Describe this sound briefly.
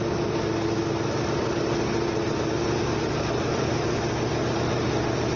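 Drag-race car engine running at a steady, uneven idle.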